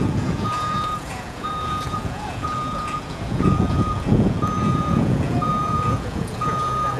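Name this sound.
reversing alarm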